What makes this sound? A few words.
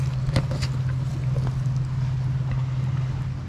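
engine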